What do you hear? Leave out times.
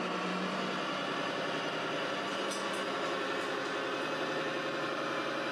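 Simulated diesel engine sound of a radio-controlled MAN dump truck, running steadily like an idling truck.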